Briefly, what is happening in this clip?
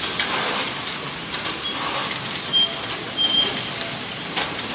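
Paper-film pillow-type flow wrap packing machine running.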